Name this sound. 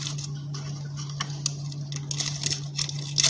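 plastic packet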